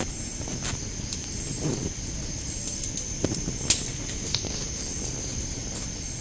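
A small pile of dry leaves burning, giving a few faint, scattered crackles and pops, the sharpest about three and a half seconds in. Crickets chirr steadily underneath.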